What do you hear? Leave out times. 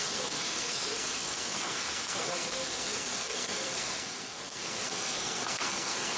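Steady rushing hiss.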